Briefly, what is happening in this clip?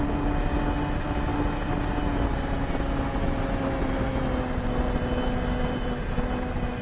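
Electric motor and propeller of a radio-control Me-163 Komet model plane whining steadily, heard from a camera riding on the plane with air rushing past.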